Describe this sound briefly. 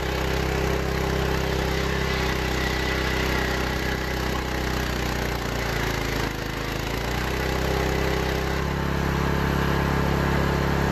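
Large circular-blade table saw ripping santol wood into boards.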